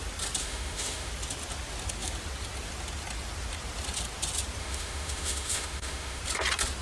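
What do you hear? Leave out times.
A mouse rustling and scratching in the dry straw of a hedgehog nest box: faint, scattered crackles.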